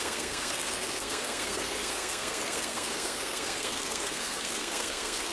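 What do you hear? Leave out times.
Steady rain falling.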